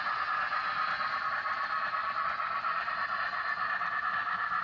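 N scale model trains running on the layout track: a steady whir of small motors and wheels on rail.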